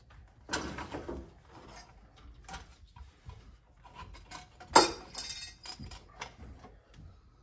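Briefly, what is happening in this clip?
A metal intake manifold being wrestled into place on a 6.0 Powerstroke diesel: irregular clunks, knocks and rattles of metal against the engine and wiring harness, with handling rustle in between.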